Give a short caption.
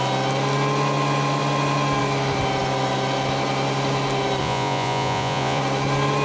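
Datsun Stanza's engine held at high revs in a stationary burnout, its rear wheels spinning. The revs hold steady, with three brief swells.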